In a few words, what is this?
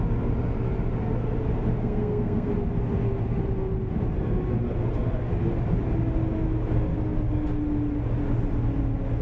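train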